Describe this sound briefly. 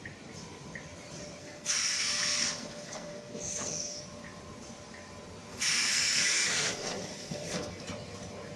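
Automatic facial tissue film bundling machine running through its packing cycle.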